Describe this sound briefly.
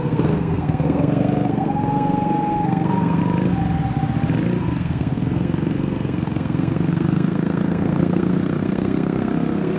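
Motorcycle engines running as the bikes pull away.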